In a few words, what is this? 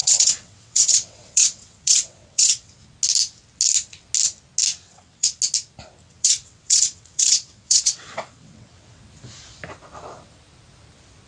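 clicking mechanism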